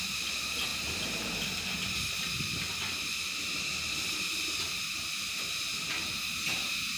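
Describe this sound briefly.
Steady high-pitched insect drone over a low, uneven rumble.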